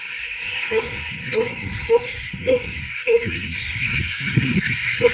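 A flock of 20-day-old broiler chicks cheeping, with one short call repeating regularly, a little under twice a second.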